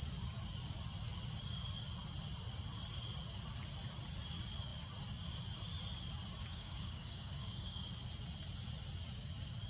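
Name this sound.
insects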